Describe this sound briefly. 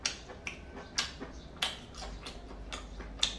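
A person chewing sea snail meat, close to the microphone.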